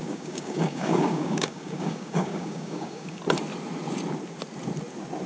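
Handling noise as a caught bass is held and unhooked in a plastic kayak: a handful of scattered clicks and knocks over a steady rustling hiss.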